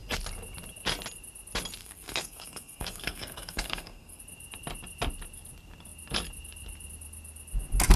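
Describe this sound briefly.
Irregular footsteps with small clicks and knocks, over a faint steady high-pitched whine.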